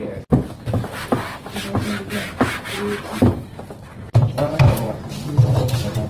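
Used plastic drums being handled and padded seats pressed onto their rims: irregular hollow knocks and rubbing or scraping. The loudest knock comes about four and a half seconds in.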